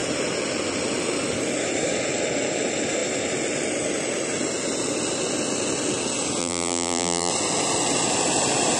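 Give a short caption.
Spit-Fire A-100 alcohol blow torch burning, its flame jetting from the nozzle with a steady rushing hiss whose tone slowly wavers.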